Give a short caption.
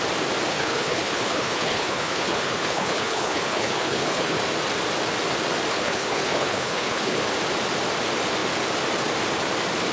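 Mountain stream cascading over rocks: a steady rush of water that cuts in suddenly.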